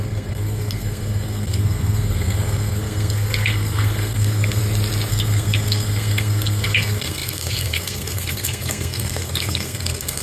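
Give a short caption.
Lumpia deep-frying in hot oil in a wok.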